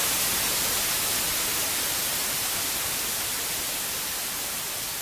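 Steady static hiss, like white noise, fading slightly, then cutting off suddenly at the very end.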